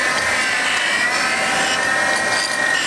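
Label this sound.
surface grinder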